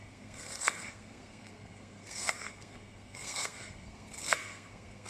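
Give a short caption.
Kitchen knife slicing lemongrass into thin rounds on a wooden chopping board, each cut ending in a short sharp knock of the blade on the board.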